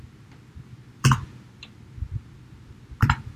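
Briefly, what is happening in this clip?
Keystrokes on a computer keyboard: irregular separate taps.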